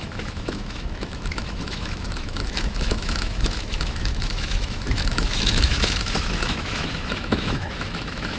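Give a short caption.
Steady rolling and wind noise of a bicycle ride along a brick-paved street.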